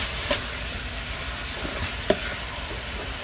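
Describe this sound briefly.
Sizzling from hot pans on the stove, where kale is sautéing in a stainless steel pan and chicken is frying under a glass lid. The kale leaves are turned by hand.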